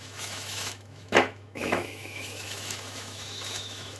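Plastic packaging rustling and crinkling as it is handled, with two short, sharp, louder crackles between one and two seconds in.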